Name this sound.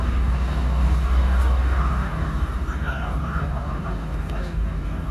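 car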